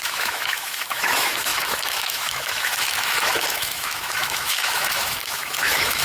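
Choppy seawater splashing and sloshing right at the camera at water level, with a louder surge of spray every second or so as wavelets break over it.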